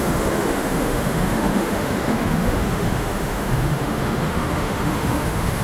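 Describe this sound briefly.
Steady rush of a waterfall and mountain stream cascading over rocks, an even hiss with no breaks.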